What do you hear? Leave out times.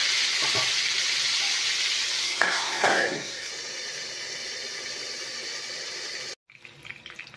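Eggplant slices sizzling loudly as they fry in hot oil in a nonstick wok, with a few light knocks of a utensil against the pan.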